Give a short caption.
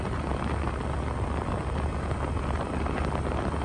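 Steady road and wind noise from a moving vehicle.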